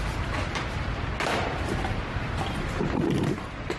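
Workshop handling noise as a vacuum pump and AC gauge hoses are handled: a sharp click about one and a half seconds in, a few lighter clicks, and a brief wavering pitched sound about three seconds in.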